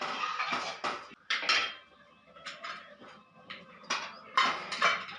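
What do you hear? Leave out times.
Metal clinks, knocks and scrapes of a ladle in a pressure cooker and of its lid being fitted.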